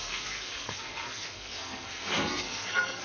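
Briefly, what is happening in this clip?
Water running steadily from a kitchen tap into a sink, with a few faint clicks and knocks over it.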